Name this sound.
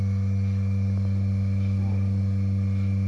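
machine hum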